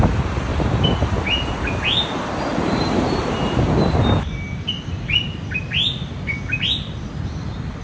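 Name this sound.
birds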